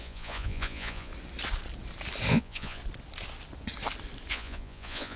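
Footsteps on a forest path strewn with fallen leaves: soft, irregular steps and rustles. There is a brief low vocal sound about halfway through.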